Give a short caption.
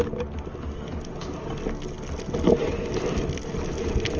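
Muffled underwater knocks, clicks and scrapes over a steady low rushing, picked up through an action camera's waterproof housing on a speargun dive.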